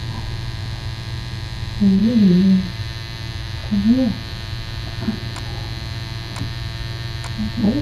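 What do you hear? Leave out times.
Steady electrical hum from a room appliance.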